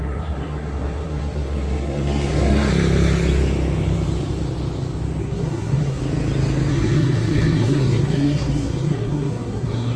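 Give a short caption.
Motor vehicles passing on a nearby road, three in turn, each swelling and fading away.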